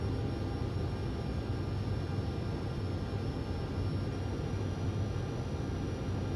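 Cockpit noise of a Cessna Citation Encore on short final: a steady hiss of airflow and its twin turbofan engines at approach power, with a faint steady high whine and a low hum underneath.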